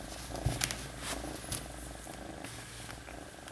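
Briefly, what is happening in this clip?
Tabby kitten purring faintly and steadily as it is stroked.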